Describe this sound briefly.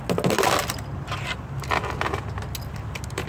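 Plastic and wiring of an old laptop cracking and snapping as a cord is ripped out of it.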